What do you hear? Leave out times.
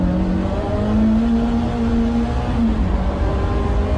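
Lancia Delta HF Integrale's turbocharged four-cylinder engine at full throttle, heard from inside the car. The revs climb and drop back at several upshifts, with a high whine rising and falling along with them.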